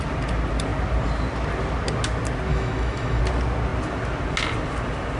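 Small clicks and taps of a white earphone cable and plastic earbuds being handled on a desk, with one sharper click about four seconds in, over a steady low hum.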